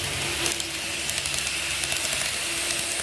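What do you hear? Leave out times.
KATO model trains of the 731 series and 789 series 1000 running past on the track: a steady hiss with a faint motor whine and frequent small clicks of the wheels over the rail joints.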